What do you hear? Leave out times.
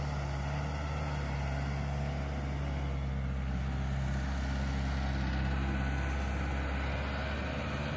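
Case 1845C skid steer's four-cylinder 4BT Cummins diesel running steadily at working speed as the machine drives and carries a loaded bucket, with small changes in engine note as it works.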